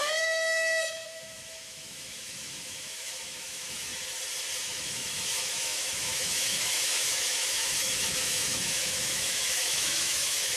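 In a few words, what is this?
steam locomotive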